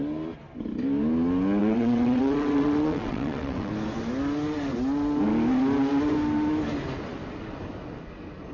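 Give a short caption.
Sherco SE300 Factory 300cc two-stroke enduro motorcycle accelerating hard.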